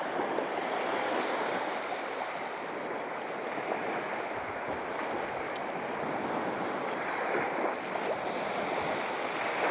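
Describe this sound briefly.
Nokta Force Core metal detector sounding over wet beach sand.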